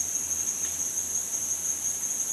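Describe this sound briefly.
Insect chorus: a steady, high-pitched, fast trill, with a fainter higher trill above it and a few short chirp series from another insect.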